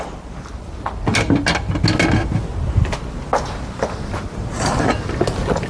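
Kitchenware being handled on a counter: a scatter of light knocks, clinks and clunks as bowls and utensils are moved and set down, over a low steady background rumble.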